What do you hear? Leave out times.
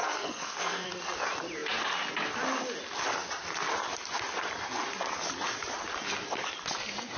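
Footsteps of people walking, many irregular short scuffs and steps, with voices talking in the background.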